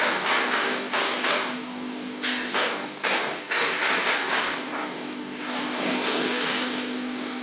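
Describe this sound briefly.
Steady electrical hum of a body RF slimming machine, with irregular knocks and rubbing as the corded handpiece is worked over the skin.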